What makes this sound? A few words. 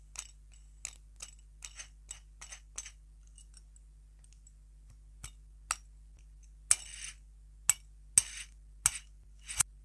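plastic wrapper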